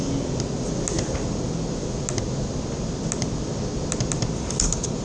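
Computer keyboard keystrokes: a few scattered single clicks, then a quicker run of keys a little past three and a half seconds in.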